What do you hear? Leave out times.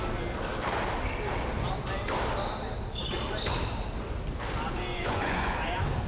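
A squash rally: the ball is struck by rackets and smacks off the court walls again and again at an irregular pace, with sneakers squeaking now and then on the wooden floor.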